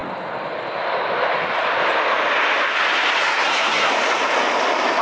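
Nine BAE Hawk T1 jets flying past together in close formation, their jet engine noise growing louder over the first two seconds and then holding steady.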